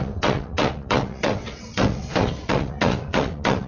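A hand-held stone used in place of a hammer, knocking a nail into a plywood panel with rapid, evenly spaced blows, about three a second.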